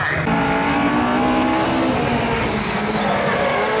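Rallycross race car engines running hard at full throttle, their pitch jumping up and down as they accelerate, over tyre and gravel noise. A second car's engine note rises in near the end as it approaches.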